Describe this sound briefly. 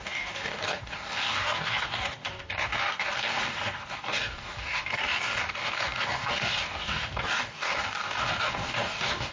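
Stiff wrapping paper rustling and crinkling as it is cut with scissors and folded by hand, a dense run of irregular crackles and rubbing.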